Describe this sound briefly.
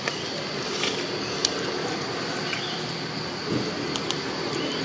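Outdoor ambience: a steady high-pitched insect drone over a soft hiss, with scattered faint bird chirps and a few short crackles.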